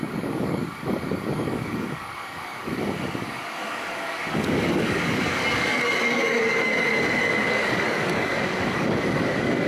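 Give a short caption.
Südostbahn electric train pulling in along the platform: a pulsing rumble of wheels on the rails.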